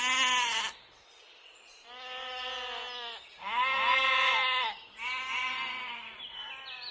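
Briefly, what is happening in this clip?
Sheep bleating over and over.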